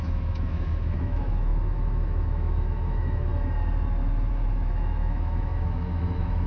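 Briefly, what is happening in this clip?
Caterpillar D6 crawler dozer heard from inside its cab: the diesel engine runs steadily with a deep hum and a steady high whine as the dozer is driven and turned.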